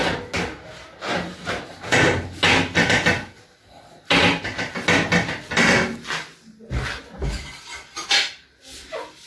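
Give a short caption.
Repeated bursts of kitchen cleaning noise: a gas stove's glass lid and hob being wiped and its parts handled, with rubbing and knocks.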